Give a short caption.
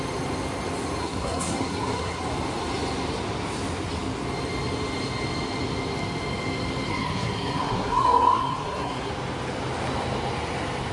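DART light rail train pulling away along the platform.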